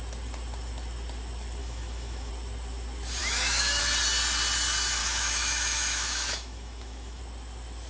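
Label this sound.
cordless drill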